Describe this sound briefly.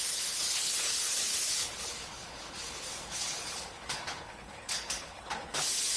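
Rebar-processing machine at work.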